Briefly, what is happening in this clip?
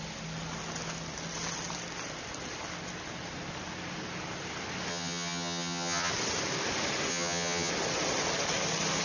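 Snowplow truck with a front plow blade driving past on a slush-covered road.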